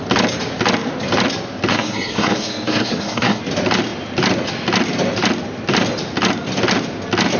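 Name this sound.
crimping machine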